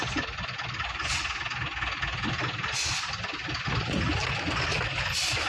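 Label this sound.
truck engine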